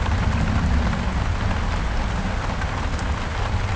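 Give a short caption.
Steady rain falling on several kinds of surfaces, with countless individual drops ticking sharply through the hiss and a few slightly louder drop hits.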